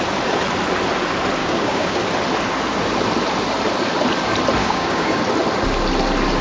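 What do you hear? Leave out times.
Mountain torrent rushing and splashing steadily into a small pool.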